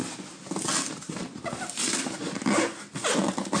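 A cardboard delivery box being torn open by hand: a series of short ripping sounds, the loudest about a second in.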